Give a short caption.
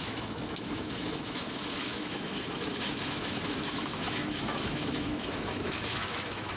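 TEM2 diesel shunting locomotive under way, its six-cylinder diesel engine running steadily, with wheels clicking irregularly over the rail joints, heard from inside the cab.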